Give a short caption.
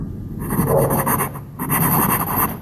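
Marker scribbling on a drawing surface.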